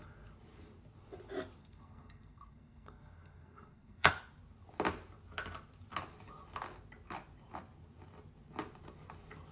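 A bite into a chunk of Volyn clay chalk streaked with iron: one sharp crunch about four seconds in, the loudest sound here, then a string of crunches from chewing, about one or two a second, fading out near the end.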